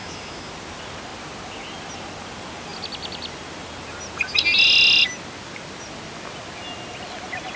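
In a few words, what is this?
water splash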